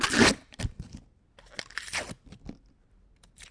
Opening a Glass of NUTELLA
Opening a new glass of "Nutella", the (in Germany very popular) hazelnut-based sweet spread by the Italian company Ferrero creates a unique sound, that EVERY German child knows!
The unlocking sound, when turning the cap, pushing through the aluminium foil that spans over the glass ... hmmm